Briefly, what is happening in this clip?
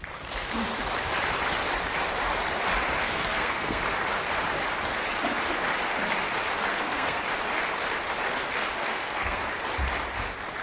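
Audience applause in a concert hall.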